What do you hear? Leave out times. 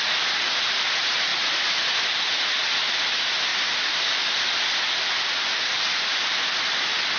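Heavy hailstorm: a dense, steady roar of hail and rain pelting down.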